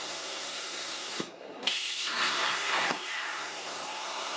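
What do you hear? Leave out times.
Hynade CUT60DN plasma cutter cutting steel.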